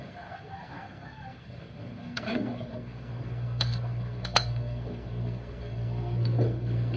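A spatula clicks and scrapes against a nonstick frying pan as pancakes are lifted out, with a few sharp clicks around the middle, the loudest about four and a half seconds in. A steady low hum sets in about halfway through.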